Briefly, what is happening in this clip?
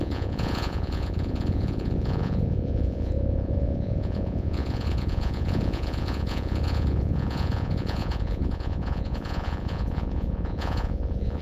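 Service bus heard from on board while in motion: steady engine and road rumble with frequent rattles and creaks from the body.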